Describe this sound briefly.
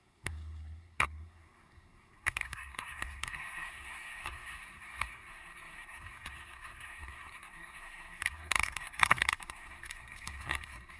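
Wind buffeting a camera mounted on the outside of an SUV driving over sand dunes, with irregular low rumbles and repeated sharp knocks and rattles.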